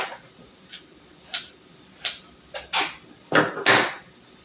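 Scattered short clicks and brief rustles of cotton fabric being handled and shifted at a sewing machine, about eight in all, the two loudest near the end.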